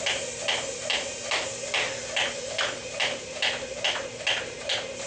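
Jump rope skipping at a steady pace: a sharp tick on each turn as the rope strikes the floor, about two and a half times a second.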